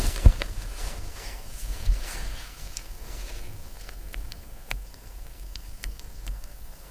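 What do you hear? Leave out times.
Low rumble of wind and handling noise on the microphone, with scattered faint clicks and rustles.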